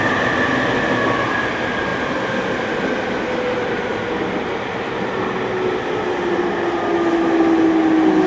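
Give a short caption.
Onboard running sound of a JR 209 series 500 subseries electric train with a Mitsubishi GTO VVVF inverter: steady wheel-and-track rumble with the inverter and traction-motor whine slowly falling in pitch as the train slows.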